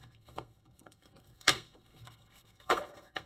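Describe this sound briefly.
Trading cards and their packaging being handled on a table.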